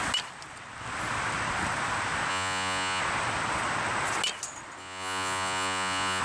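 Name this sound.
baseball bat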